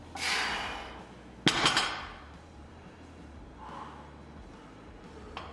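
Barbell weight plates clanking: a sharp metallic clank with ringing about one and a half seconds in, after a brief rushing noise. A light click comes near the end.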